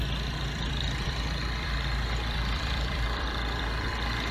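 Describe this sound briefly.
Nor'easter wind blowing steadily, rumbling low on the microphone.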